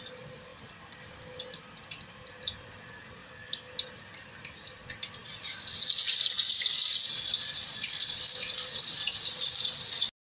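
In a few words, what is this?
frying oil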